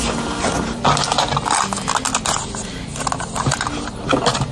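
Hands rummaging in a cardboard box and handling crinkly iridescent plastic packaging: a run of irregular sharp clicks and rustles, busiest in the first half.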